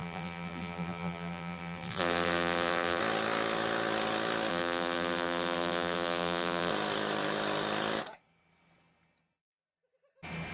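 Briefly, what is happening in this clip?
Pneumatic air hammers running: a quieter, steady fast rattle.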